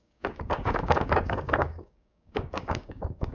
Waving around and throwing a book at different speeds. The book is a 350 page paperback called "In The Land of Invented Languages" by Arika Okrent, in case you were wondering. Recorded on my Tonor TC30 USB condenser microphone.
air, book, book-throwing, flip, flipping-pages, page, paper, paperback, sheets, throw, throwing-paper, turn, turning, waving-paper